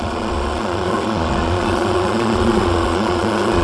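Electric mini chopper running steadily with one held pitch as it whips whipped cream, cream cheese and powdered sugar into a smooth mix.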